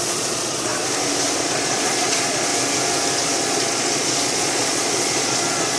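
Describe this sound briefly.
Hose spray of water hitting a locomotive's steel roof and cab, a steady hiss with a low steady hum underneath.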